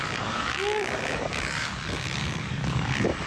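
Several motocross dirt bikes running on the track, their engines revving up and down. There is a brief rising rev a little past two and a half seconds in.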